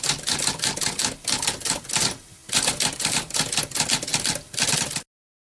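Typewriter keys clacking in a rapid run of strokes, with a brief pause about halfway through, stopping abruptly a little after five seconds in.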